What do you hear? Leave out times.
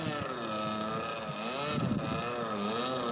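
O.S. 40 FP two-stroke glow engine of a 40-inch RC Yak model plane in flight, swinging an 11x4 propeller and exhausting through a Mac's header.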